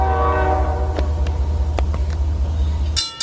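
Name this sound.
train horn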